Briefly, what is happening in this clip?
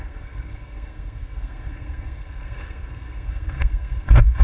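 Steady low wind rumble on the microphone over open water, with faint sea sounds.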